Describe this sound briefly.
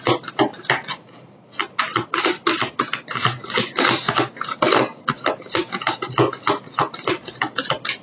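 A deck of oracle cards being shuffled by hand: bursts of rapid clicking as the cards slide and slap together, broken by short pauses.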